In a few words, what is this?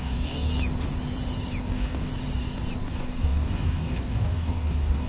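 falcon chick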